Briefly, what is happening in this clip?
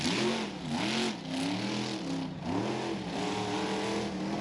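Avenger monster truck's engine revving hard over and over, its pitch swinging up and down as the truck drives and wheelies through the dirt.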